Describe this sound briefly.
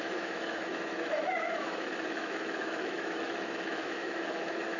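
Electric stand mixer running steadily, its beaters mixing cake batter in the bowl: an even motor hum at one pitch that does not change.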